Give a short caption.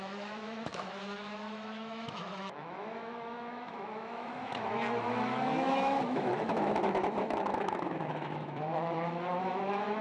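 Rally car engines revving hard and dropping away, again and again, as the cars are driven through corners and gear changes. The sound changes abruptly a few times, at the joins between shots of different cars.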